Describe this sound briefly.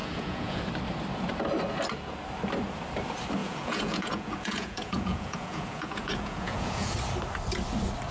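Metal parts clinking and knocking as a forklift's brake pad bracket is worked loose and pulled out by hand.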